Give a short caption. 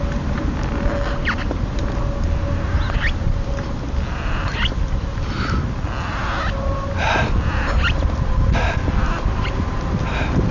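Wheelchair rolling along a concrete sidewalk: a steady low rumble from the wheels with scattered sharp clicks and knocks.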